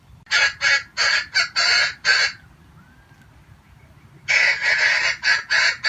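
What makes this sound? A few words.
junglefowl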